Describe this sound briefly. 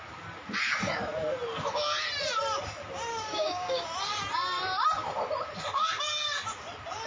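A young boy and a baby laughing out loud in repeated bursts of belly laughs and giggles.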